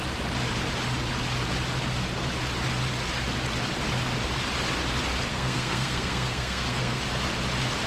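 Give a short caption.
Bass boat running at speed: the outboard motor runs with a steady low hum over the rush of wind and water past the hull.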